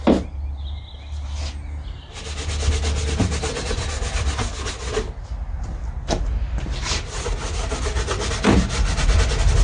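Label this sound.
scrubbing brush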